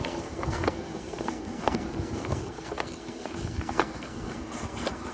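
Footsteps of someone walking on a paved sidewalk, regular taps about once a second over a steady low outdoor rumble.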